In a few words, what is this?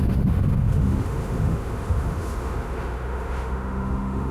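vehicle engine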